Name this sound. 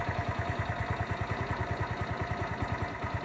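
motorcycle engine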